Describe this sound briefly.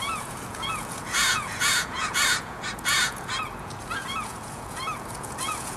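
Seagulls calling again and again with short, pitch-bending cries, mixed with bursts of harsher crow caws.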